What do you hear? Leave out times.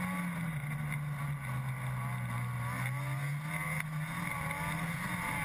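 Snowmobile engine running hard under throttle, heard close up from the sled's hood.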